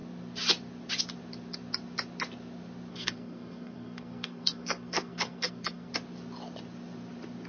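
Wet sucking and smacking clicks of an adult's mouth on a baby's thumb. The short smacks come at irregular intervals, a couple of dozen of them.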